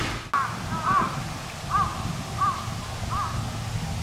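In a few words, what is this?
bird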